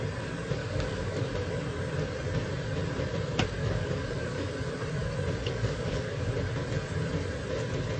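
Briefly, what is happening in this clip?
Shrimp and chopped vegetables frying in a pan, with a frozen block of tomato sauce melting on top, over a steady low rumble; a couple of sharp pops stand out.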